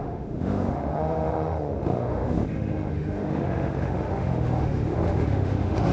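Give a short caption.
Trail motorcycle engine revving up and down repeatedly under load, with some clattering.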